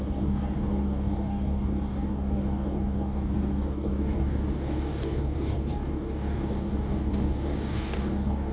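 Cummins X15 diesel engine of a Peterbilt 389 idling steadily, heard from inside the cab, with a couple of light clicks in the second half.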